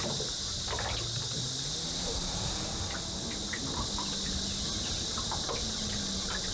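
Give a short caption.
Steady high-pitched insect chorus, with scattered light knocks and clicks of fishing gear being handled in an aluminium dinghy and a gusty low rumble of wind on the microphone.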